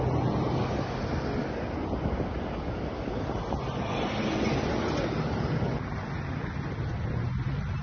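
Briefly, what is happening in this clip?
Vehicles driving along a road: a steady low engine drone under heavy wind rumble on a phone's microphone.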